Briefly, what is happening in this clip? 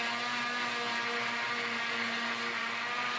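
Electric oscillating cast saw running steadily with a whine, its blade cutting through a leg cast; the pitch wavers a little as the blade is pressed and moved along the cast.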